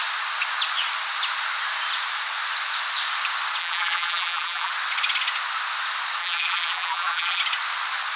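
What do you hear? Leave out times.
Red-headed woodpecker nestling calling from its nest cavity over a steady outdoor hiss.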